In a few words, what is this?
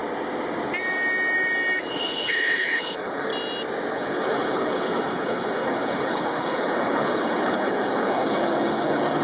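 vehicle horn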